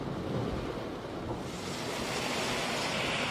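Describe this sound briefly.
Hurricane wind buffeting the microphone in gusts, over surf and heavy rain.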